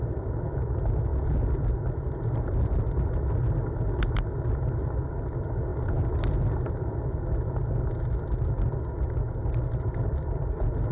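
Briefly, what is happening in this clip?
Steady rumble of wind buffeting the microphone and tyres rolling on a gravel path as a Focus Mares cyclocross bike is ridden along, with scattered sharp clicks.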